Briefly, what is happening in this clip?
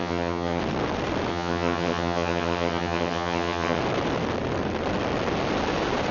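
Single-engine Cessna's piston engine and propeller droning steadily, heard from inside the cabin with wind rushing past.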